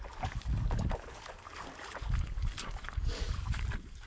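Gusts of wind buffeting the microphone in low rumbles, with light splashing of water as a hooked salmon is drawn into a landing net at the canal edge.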